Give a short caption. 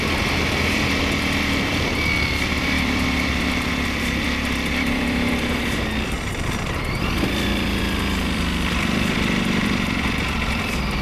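Ducati Panigale V4S's V4 engine, fitted with a dry clutch, heard from the rider's seat while riding. Its pitch climbs and falls several times as the throttle is opened and closed.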